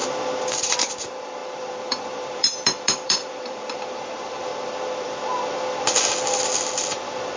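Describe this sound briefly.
Short bursts of hissing crackle from stick-welding tack welds on car-spring steel, three brief bursts, with a quick run of four sharp, ringing metal taps in between. A steady hum runs underneath.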